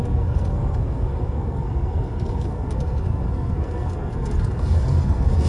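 A vehicle's engine runs as it creeps slowly along, heard from inside the cabin as a steady low rumble with a faint steady hum above it.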